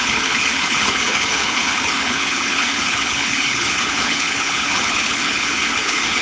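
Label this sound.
food processor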